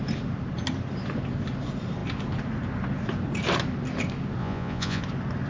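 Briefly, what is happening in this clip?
Light metallic clinks and rattles of a PowerStop Z26 brake pad and its retaining pin being worked into a brake caliper by hand.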